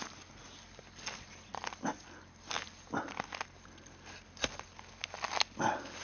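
A spade blade chopping and scraping into hard soil and leaf litter while digging out a bamboo shoot: a series of irregular sharp strikes and crunches.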